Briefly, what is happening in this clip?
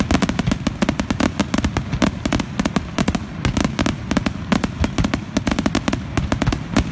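Aerial fireworks display: a few separate shell bursts.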